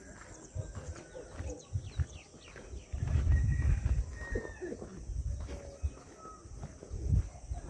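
Walking outdoors: soft footsteps on a concrete path, with a steady high drone of insects and a few short bird chirps.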